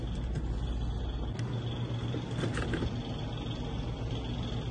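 Steady low hum of room noise, with a deeper rumble that drops away about one and a half seconds in and a few faint clicks and light handling knocks.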